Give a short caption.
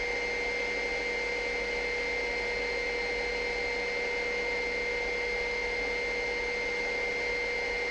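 Helicopter in flight, a steady hiss and hum with a few held whining tones that do not change.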